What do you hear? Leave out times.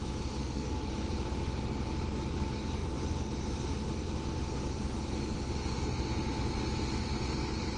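The sand pump's engine running steadily, a constant drone, mixed with the rush of water jets from hoses washing sand into the pump's suction.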